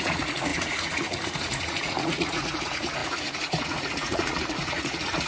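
A stream of water pouring into a garden pond, splashing steadily onto the surface.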